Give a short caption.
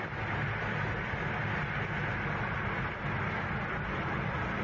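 Steady in-cabin engine and tyre noise of a car driving at highway speed.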